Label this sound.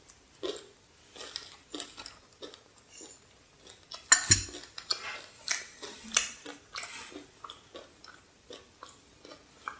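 chewing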